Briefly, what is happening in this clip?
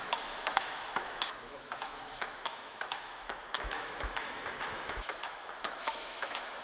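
Table tennis rally.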